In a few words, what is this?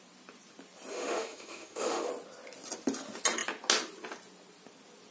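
pencil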